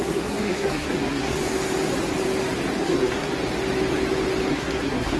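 New York City 42nd Street Shuttle subway train pulling out, its cars rolling past the platform: a steady rumble of wheels on rail with a constant droning tone running through it.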